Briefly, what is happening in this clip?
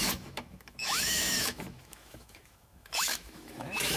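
Cordless drill running in three bursts.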